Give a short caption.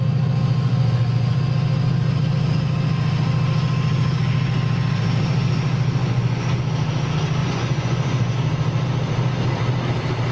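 Class 68 diesel locomotive pulling a rake of Chiltern Mainline coaches away past the platform.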